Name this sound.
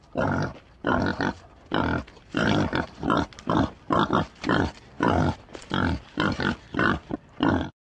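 pig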